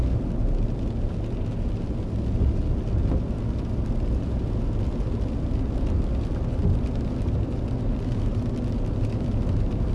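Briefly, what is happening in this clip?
Steady low rumble of a car's engine and its tyres on a wet road, heard from inside the cabin, with rain hitting the windshield in scattered small ticks.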